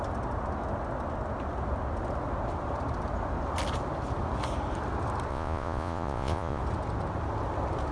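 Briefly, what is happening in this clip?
Steady outdoor background noise with a few sharp, faint clicks scattered through it.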